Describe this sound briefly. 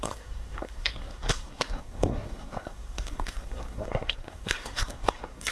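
Close-miked mouth sounds of a person eating.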